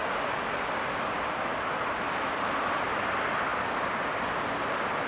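Steady outdoor rushing ambience, with a faint high-pitched chirping repeating a few times a second over it.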